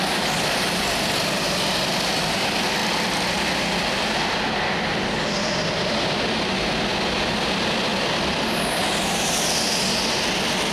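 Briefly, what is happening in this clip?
Several go-kart engines running together in an indoor track hall: a loud, steady drone whose pitch rises and falls as the karts speed up and slow down.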